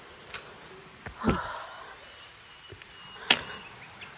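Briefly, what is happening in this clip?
A steady high-pitched insect drone, with irregular footsteps on a dirt trail and a few sharp clicks.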